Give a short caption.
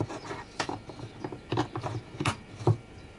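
Irregular small clicks and taps from hands handling a bare amplifier circuit board and its plugs.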